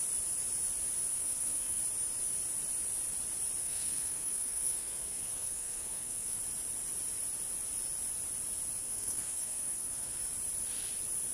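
A steady, high-pitched hiss that keeps an even level, with no distinct calls over it.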